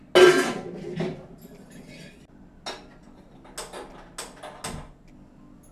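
Steel kitchen vessels clattering as a bowl is moved, the loudest sound, followed by a few sharp clicks of a hand-held gas lighter as a gas stove burner is lit.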